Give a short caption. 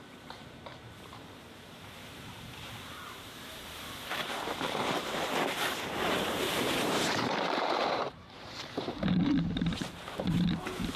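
A plastic sled sliding down a packed snow track.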